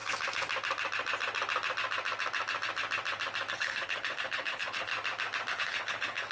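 Small pop-pop (putt-putt) toy steam boat running, its flash-steam engine making a rapid, even popping of about nine pops a second.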